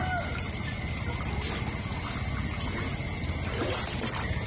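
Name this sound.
rooster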